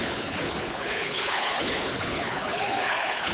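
A basketball being dribbled on a hardwood gym floor: a series of bounces that echo in the hall, over the murmur of voices in the gym.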